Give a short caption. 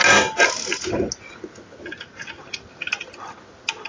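Light clicks and knocks of a plastic toy train engine being handled.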